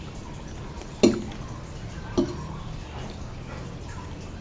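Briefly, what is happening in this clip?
Eating sounds.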